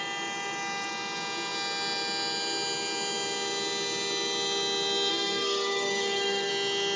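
CNC router spindle running with a steady, many-toned whine as the machine cuts a jointing pass along the edge of a maple board, getting a little louder about four and a half seconds in.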